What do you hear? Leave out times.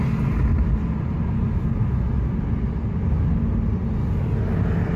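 Car engine and road noise heard from inside a moving car's cabin.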